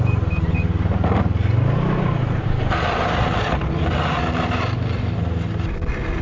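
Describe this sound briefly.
Snowmobile engine running steadily under way, its pitch shifting with the throttle.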